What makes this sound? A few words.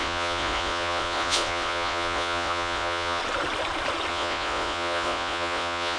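stream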